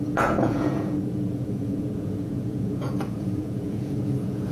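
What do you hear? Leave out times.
Dishes and glassware clinking as they are handled.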